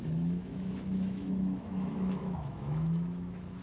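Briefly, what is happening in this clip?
Motorboat engine running steadily under way, with wind and water rushing.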